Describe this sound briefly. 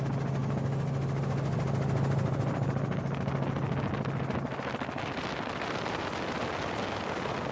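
Helicopter in flight heard from inside the cabin: a loud, steady engine-and-rotor drone with a strong low hum.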